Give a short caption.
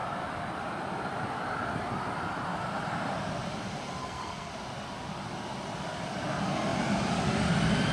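Boeing 737-800's CFM56-7B turbofan engines: a steady run with a faint whine.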